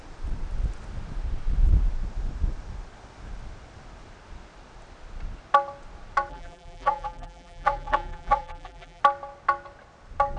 while listening to winds through the early spring forest, wind rattle started to turn ...
22 March 2014, 13:44